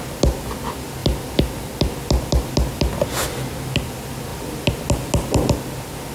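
Stylus tapping on a tablet screen while handwriting: a series of short, sharp clicks in irregular runs.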